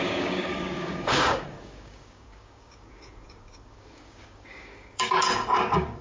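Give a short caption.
A drill press spindle running with a carbide cutter grinding into a hardened steel strip.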